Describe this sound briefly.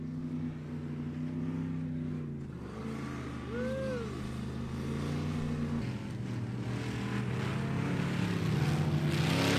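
Vehicle engines running and revving, their pitch stepping and gliding up and down.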